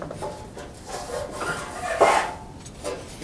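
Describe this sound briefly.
Handling noises.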